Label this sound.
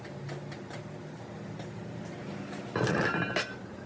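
metal clank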